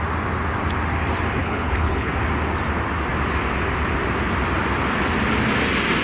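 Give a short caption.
DB Cargo class 185 electric locomotive with a train of hopper wagons approaching: a steady low rumble.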